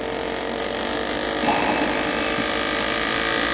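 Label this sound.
electrical hum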